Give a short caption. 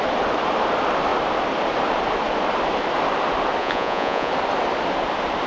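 Steady, even rush of surf breaking along a shallow beach, mixed with wind.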